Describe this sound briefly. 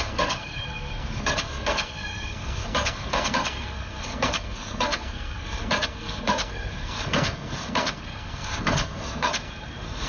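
Diesel pile hammer driving a pile.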